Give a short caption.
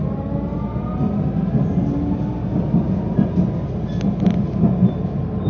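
Vienna U-Bahn metro train accelerating out of a station, heard from inside the car.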